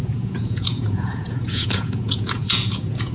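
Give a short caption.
A person chewing food: a string of short, wet mouth clicks and smacks over a steady low hum.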